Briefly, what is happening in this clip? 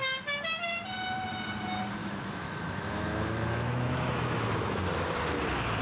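A stream of cars passing close by, engines and tyre noise rising and falling as each goes past.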